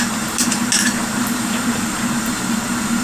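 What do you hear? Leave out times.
A few light metallic clicks and taps as small clock parts are fitted onto the geared shaft of the clock's metal motor plate, over a steady low hum.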